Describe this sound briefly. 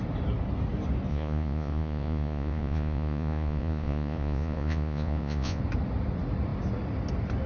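Steady airliner cabin noise on descent: a constant low rumble of the jet engines and airflow past the fuselage, heard from a window seat inside the cabin.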